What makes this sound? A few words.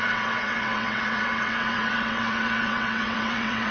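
blender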